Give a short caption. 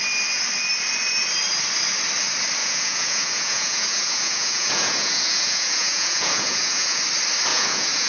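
Exhibition rocket car's engine running at the drag strip's starting line.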